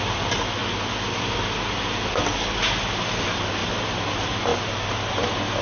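A few faint plastic clicks and taps as hands work at the Lenovo ThinkPad E430's bottom access panel, the sharpest about two and a half seconds in, over a steady room hum.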